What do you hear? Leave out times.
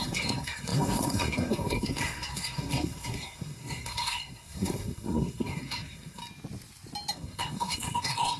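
Sheep bleating now and then, with the bell worn by one of the ewes clinking as the flock moves about.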